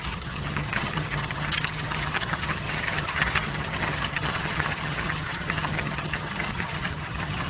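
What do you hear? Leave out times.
Bicycle tyres rolling over a forest trail, a steady crackling crunch, with wind rumbling on the microphone.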